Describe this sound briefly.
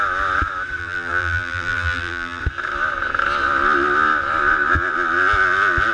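Motocross dirt bike engine pulling hard round the track, its pitch repeatedly climbing and dropping as the rider rolls on the throttle and shifts, recorded from a camera on the rider's helmet.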